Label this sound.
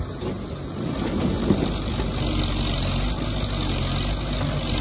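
backhoe loader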